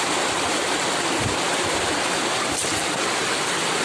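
Shallow forest stream trickling steadily over rocks, with one brief sharp click a little under three seconds in.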